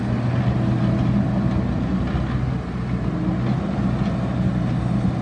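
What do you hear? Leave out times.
Bobcat S530 skid steer loader's diesel engine running as the machine drives.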